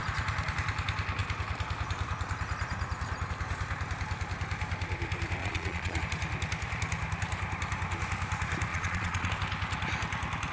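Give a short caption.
A small engine running steadily with a fast, even firing beat.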